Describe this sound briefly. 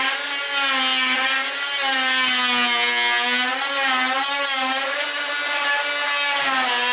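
Craftsman oscillating multi-tool with a serrated cutting blade, buzzing as it cuts through wood, the blade held flat on a scrap spacer to undercut a board. The buzz wavers in pitch as the blade bites and eases.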